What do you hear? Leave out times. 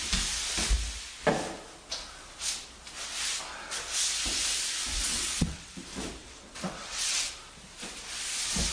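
Block brush for water-based finish rubbing across a sanded wood floor, spreading the finish in repeated swishing strokes. Scattered knocks and thumps come in between the strokes.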